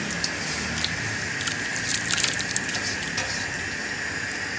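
Wet soaked grains and lentils sliding from a bowl into a pot of hot spiced water, with soft squishing and pattering over a steady hiss.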